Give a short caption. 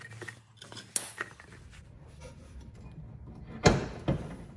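Small metal parts clinking and tapping against a riding mower's steel wheel hub and axle as the rear wheel is fastened on. Irregular light clinks.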